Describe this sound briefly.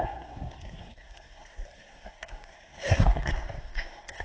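Muffled underwater sound picked up through a camera's waterproof housing.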